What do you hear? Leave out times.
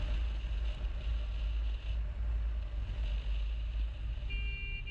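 Bajaj Dominar 250 motorcycle cruising at about 80–90 km/h, heard mostly as heavy wind buffeting on the microphone.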